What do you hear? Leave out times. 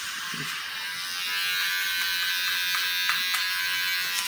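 Electric hair clippers buzzing steadily as they cut hair, with a few faint knocks.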